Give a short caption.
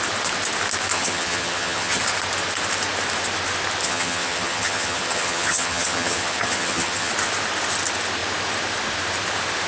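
Origami paper being folded and creased by hand: irregular soft crackles and rustles of the paper over a steady hiss.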